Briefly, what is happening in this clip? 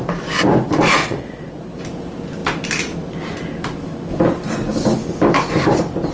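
Metal cookie scoop scraping and clinking against a stainless steel mixing bowl as cookie dough is scooped out, in several separate strokes.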